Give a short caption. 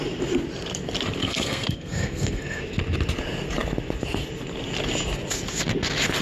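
Wooden Brio toy train being pushed along wooden track.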